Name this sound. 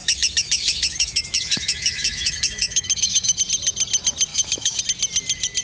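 lovebird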